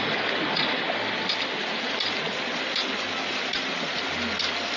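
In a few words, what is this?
footsteps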